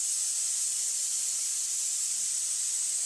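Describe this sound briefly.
SMI pressure cooker letting steam out through its weight valve.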